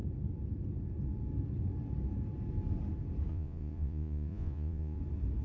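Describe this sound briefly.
Airliner cabin noise during the landing rollout.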